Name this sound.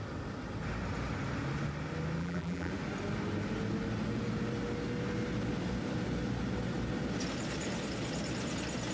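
combine harvester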